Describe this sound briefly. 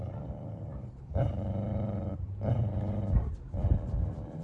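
Great Pyrenees dogs play-wrestling.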